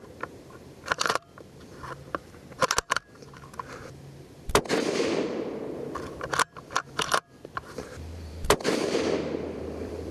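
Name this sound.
rifle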